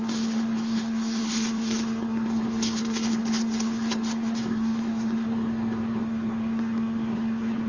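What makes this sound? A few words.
vegetable peeler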